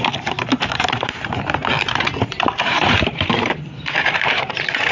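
Plastic blister packaging of a frog lure crinkling and crackling in the hands as it is pulled open, with dense irregular crackles and a short pause about two thirds of the way through.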